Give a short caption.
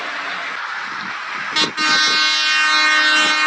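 Highway traffic noise.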